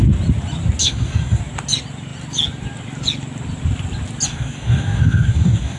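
A bird calling with short, sharp, high down-slurred notes, repeated irregularly about once a second. Under it is a low rumble of wind on the microphone, strongest in the first second and again near the end.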